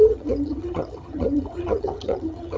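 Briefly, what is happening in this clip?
Bernina 770 QE sewing machine running a straight stitch through wool appliqué at slow, changing speed: a faint hum that rises and falls in pitch, with scattered light clicks.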